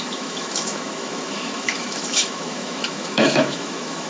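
Water dripping onto damp couscous in a bowl as a hand rubs the grains, a few sharp drips over a faint rustle; the loudest pair comes about three seconds in.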